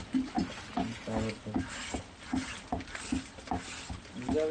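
Wooden pestle pounding in a small metal pot, a steady run of dull knocks about two to three a second.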